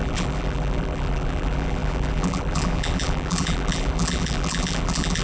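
Light metallic clicks from the small parts of a Beocord 5000 cassette tape drive being fitted by hand as a thrust roller arm and its spring are seated. A few faint ticks at first, then a quick run of about a dozen sharp clicks in the second half.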